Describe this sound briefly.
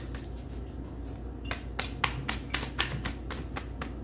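Tarot cards being shuffled by hand.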